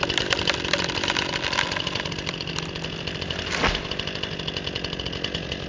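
Chainsaw running steadily while a tree is felled, with crackling and a single heavy thud a little under four seconds in as the felled trunk comes down.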